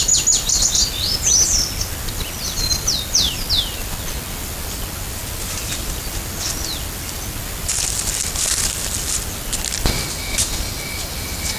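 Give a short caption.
Songbirds calling in forest: trills and quick sweeping high notes.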